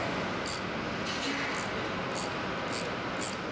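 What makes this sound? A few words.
ratchet wrench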